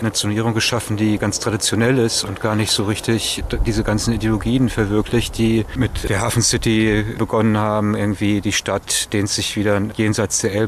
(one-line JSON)
{"title": "Zonierung des Raums, 31.10.2009", "description": "Die drei - traditionellen - Zonen des Raums werden angesichts einer Brache beschrieben, die von einem Trockenrasen in eine Motorenfabrik verwandelt wird.", "latitude": "53.52", "longitude": "9.98", "altitude": "1", "timezone": "Europe/Berlin"}